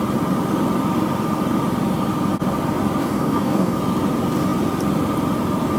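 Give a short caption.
Car engine idling, a steady low hum heard from inside the cabin.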